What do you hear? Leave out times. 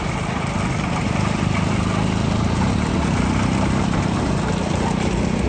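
A small vehicle engine running steadily at an even speed, with a constant hum and a broad rushing noise over it.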